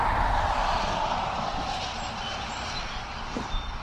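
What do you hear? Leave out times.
Narrow-gauge steam train rolling along the track, its wheels clicking over the rail joints in a steady rumble.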